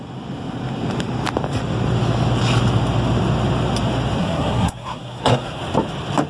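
Steady wind-like rushing with a low hum, then three sharp clicks a little past halfway through as the Honda Pilot's door handle and latch are worked to open the door.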